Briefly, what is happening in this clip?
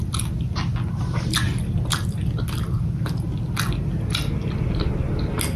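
Close-up chewing of breaded fish sticks.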